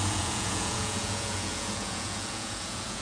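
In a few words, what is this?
finishing machine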